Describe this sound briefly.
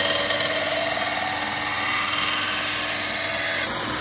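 Belt grinder running, its abrasive belt grinding the bevel into a steel knife blank cut from an antique sawmill blade, held in a bevel-grinding jig: a loud steady grinding hiss over the motor's hum.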